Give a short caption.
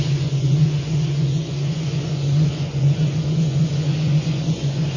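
Compressed air hissing steadily from a hand-held air gun used on a car's freshly painted door panel, over a steady low hum.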